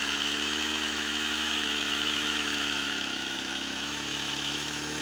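Radio-controlled model airplane's small engine idling on the ground, its pitch sagging slightly and then rising a little near the end.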